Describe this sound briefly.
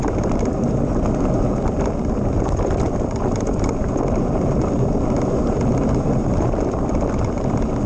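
Mountain bike rolling over a loose gravel dirt road: a steady rumble of knobby tyres on gravel mixed with wind on the microphone, with small clicks and rattles from the bike throughout.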